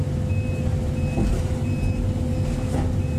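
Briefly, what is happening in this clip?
Excavator diesel engine running steadily under load, heard from the cab.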